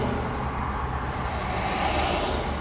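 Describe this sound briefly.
Cars passing one after another on the road outside, heard from inside a car.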